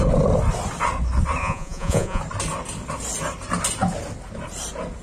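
A bully-breed dog panting and sniffing at the ground, loudest at the start and fading.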